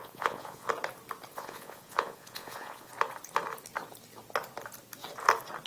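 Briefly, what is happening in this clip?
Domestic cat eating from a bowl close to the microphone.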